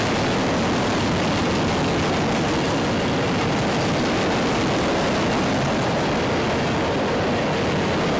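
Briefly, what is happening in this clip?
CSX freight train rolling past close by: a loud, steady rush of wheels and cars with no break.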